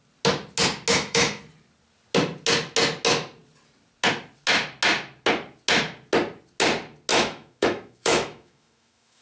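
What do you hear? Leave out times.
Hammer blows on a Windsor chair's arm and spindles, tapping the continuous arm down over the spindle ends during a dry fit.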